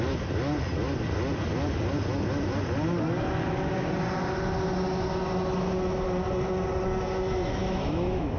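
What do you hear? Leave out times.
Racing kart engine heard from on board.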